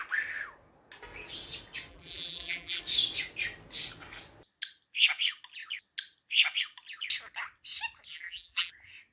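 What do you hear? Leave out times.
Budgerigar chattering: a rapid, continuous run of chirps, warbles and squawks.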